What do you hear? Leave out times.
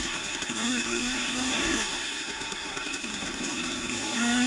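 Dirt bike engine being ridden on a trail.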